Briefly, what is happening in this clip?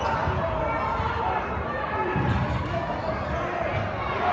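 Basketball bouncing on a hardwood gym floor over steady crowd chatter in a large echoing gymnasium.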